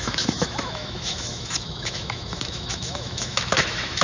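Tennis rally on a hard court: a tennis ball struck by racquets and bouncing, heard as a string of sharp pops. The loudest is a close racquet hit near the end, followed by another pop.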